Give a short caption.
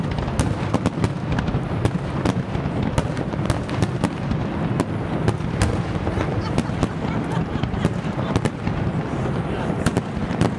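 Aerial fireworks display.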